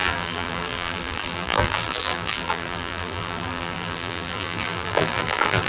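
Campfire wood crackling and popping: scattered sharp pops, the loudest a little under two seconds in with a few smaller crackles after it, then a quick run of pops near the end.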